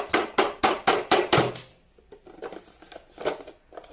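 A thin clear plastic toy-car container being handled, with a quick run of sharp plastic clacks and crinkles about four a second, dying down to a few faint clicks after about two seconds.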